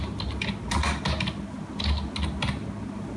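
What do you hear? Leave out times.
Typing on a computer keyboard.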